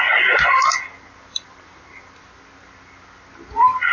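Two or three faint computer mouse clicks in the first second, then near silence.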